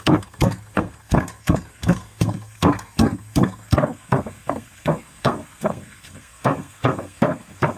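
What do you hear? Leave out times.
Stone pestle pounding red chilies and garlic in a stone mortar.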